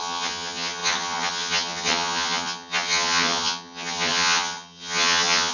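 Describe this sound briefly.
Bronze church bell swinging in its timber frame without striking, the hum of its ringing lingering as a low steady tone.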